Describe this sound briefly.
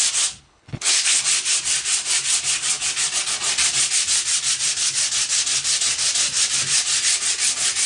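Sandpaper rubbed by hand over the wooden body of a large hand plane, sanding down dried wood filler in rapid back-and-forth strokes.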